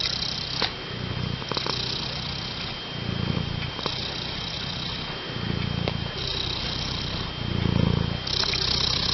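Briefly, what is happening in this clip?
Domestic cat purring close up.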